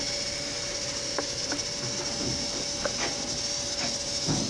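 Small wheeled robot's drive motors whining steadily as it drives across the maze, the whine dropping away as it stops near the end.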